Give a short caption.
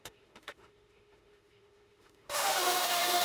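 Light knocks and clatter of a plywood sheet and clamps being handled.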